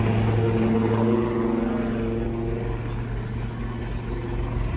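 Two Leonardo Wildcat HMA2 twin-turboshaft helicopters in a low display flypast: a loud, steady hum of turbines and rotors over a low rotor beat. It eases off slightly after about a second and a half.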